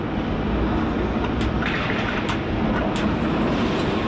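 Steady loud industrial machinery noise, with a few sharp clicks scattered through it.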